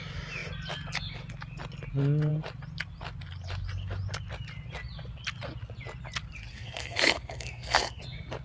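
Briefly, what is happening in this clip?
Close-up chewing of red ant egg salad wrapped in raw leafy vegetables: a steady run of crisp crunches and wet mouth clicks, with a few louder bites.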